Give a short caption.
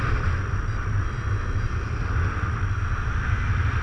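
Wind rushing over the camera microphone of a paraglider in flight.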